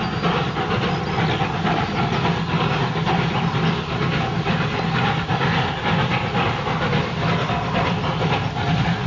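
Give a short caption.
Steam locomotive hauling a train of coaches, its exhaust chuffing in a rapid steady run of beats over a low rumble. It grows louder as the train approaches.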